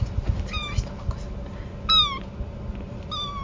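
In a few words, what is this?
kitten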